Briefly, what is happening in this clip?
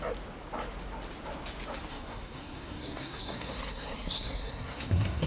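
Twigs and leaf litter crackling underfoot.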